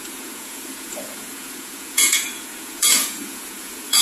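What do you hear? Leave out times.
Metal spoon clinking against a glass bowl while avocado is mashed and stirred.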